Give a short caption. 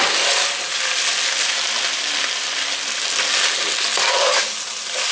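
Fried rice with beef and spinach sizzling in a nonstick pot while a plastic spatula stirs and turns it. A steady frying hiss runs under scattered scrapes and taps of the spatula against the pot.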